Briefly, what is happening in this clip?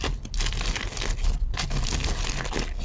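Dry soap shavings and curls being crumbled and rubbed between the hands: a crinkly crunching that comes in irregular bursts.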